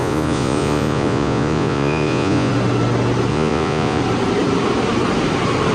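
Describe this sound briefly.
Rubber-tyred metro train running through a station: a steady, dense rolling noise.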